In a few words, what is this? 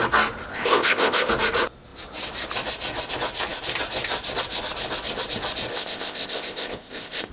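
sandpaper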